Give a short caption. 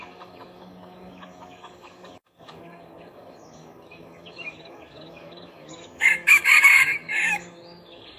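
Red junglefowl calling: a few short sharp calls.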